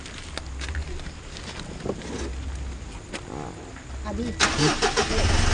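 An SUV's engine idling with a low, steady rumble, with scattered clicks and knocks and brief murmured voices as people climb in. It ends in a loud whoosh transition effect that builds over the last second and a half and cuts off abruptly.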